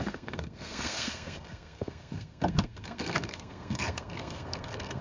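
Handling noise in a car's back seat: a hand brushing over leather upholstery with a loud swish about a second in, then a run of clicks and knocks from the rear door as it is opened.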